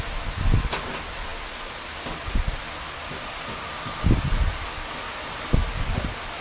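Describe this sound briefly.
Scattered sharp clicks and short low thumps of hands and parts being handled inside a clothes dryer cabinet, over a steady hiss.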